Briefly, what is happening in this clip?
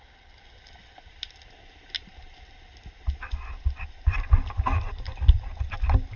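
Underwater sound through a camera housing during a freedive: a low rumble of water moving over the housing that swells heavily at times, with fine clicks scattered throughout.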